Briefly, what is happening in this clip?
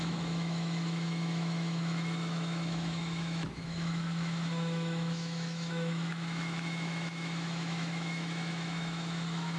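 Haas VF-2 CNC mill cutting metal with a Destiny Tool Viper 0.5-inch three-flute endmill on a peel-mill high-speed toolpath: a steady loud hum with a high singing tone that wavers slightly in pitch, which the uploader puts down to the set-screw toolholder.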